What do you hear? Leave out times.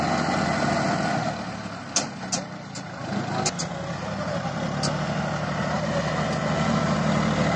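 John Deere 5045 D tractor's three-cylinder diesel engine running steadily while the tractor pushes soil with a front dozer blade.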